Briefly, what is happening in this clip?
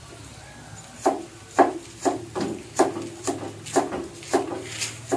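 Steel cleaver chopping food on a thick round wooden chopping block.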